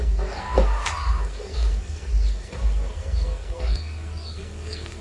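Birds chirping, short high chirps about twice a second with a few lower clucking calls, over a low rumble that settles into a steady low hum about four seconds in.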